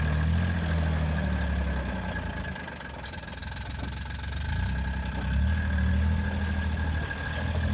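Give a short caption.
John Deere Gator 6x4 utility vehicle's engine running under way.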